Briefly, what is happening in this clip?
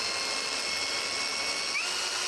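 Cordless 4-inch angle grinder running free with no wheel fitted, giving a steady high whine.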